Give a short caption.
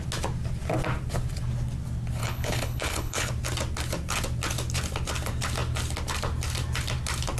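A deck of reading cards being shuffled by hand: a fast, irregular run of crisp card clicks and flaps.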